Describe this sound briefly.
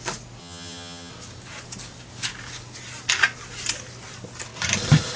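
Scattered plastic clicks, taps and brief rubbing of a car climate-control unit's circuit board and plastic faceplate housing being pressed together and handled during reassembly.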